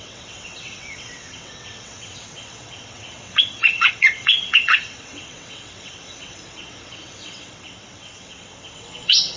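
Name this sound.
bulbul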